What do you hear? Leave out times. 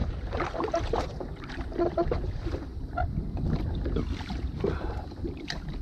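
Small waves lapping and slapping against the hull of an anchored jet ski, full of little plops and clicks.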